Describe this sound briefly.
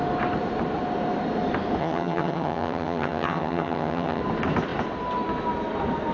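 NYC Subway R160B train heard from inside a moving car.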